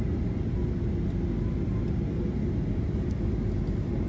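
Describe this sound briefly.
Cabin noise of a Boeing 737-800 on descent, heard from a window seat: the steady, loud, low rumble of its CFM56-7B engines and the airflow over the fuselage.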